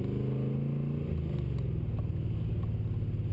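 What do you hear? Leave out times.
Chevrolet LS6 V8 in a Nissan 240SX, heard from outside the car, revving up and dropping back again and again as the car accelerates through the gears and slows.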